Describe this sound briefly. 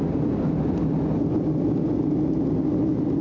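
Steady cabin noise of a Boeing 737-800 in flight, heard inside by a window over the wing: the drone of its CFM56-7B turbofan engines and the airflow over the plane, with a strong low hum.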